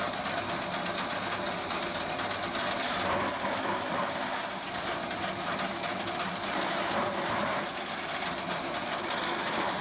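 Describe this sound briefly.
Small electric-motor-driven chaff cutter running steadily, with several short louder surges of crunching as dry stalks are fed in and chopped.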